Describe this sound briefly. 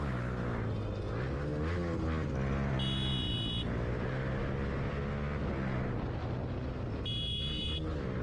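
Several motorcycle engines running on a group ride, their pitches rising and falling and crossing as the riders rev and ease off.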